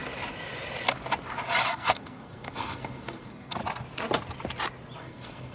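Utility knife slicing through a roll of Vycor Pro self-adhering flashing tape, with short scraping, rustling strokes and a few light clicks as the tape and its paper backing are handled.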